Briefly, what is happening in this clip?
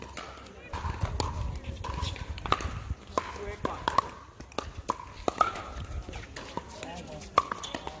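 Pickleball paddles striking hard plastic pickleballs: a string of sharp pops at irregular intervals as rallies go on across several courts, with voices of players and onlookers in the background.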